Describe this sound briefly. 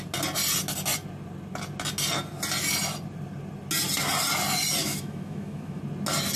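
Slotted metal spoon stirring milk in a stainless-steel saucepan, clinking and scraping against the pan.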